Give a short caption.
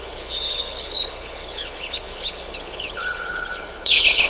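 Small wild birds chirping and twittering: many quick, high, gliding notes and short trills, with a few lower whistled notes now and then.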